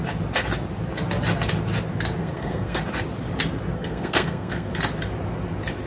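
Utility knife blade cutting the thread stitching of a hockey skate's toe cap: a string of short, sharp snips and clicks at irregular intervals.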